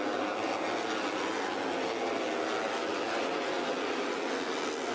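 A pack of Moto3 racing motorcycles, 250 cc single-cylinder four-strokes, passing at race pace, many high-revving engines overlapping into one steady, dense sound.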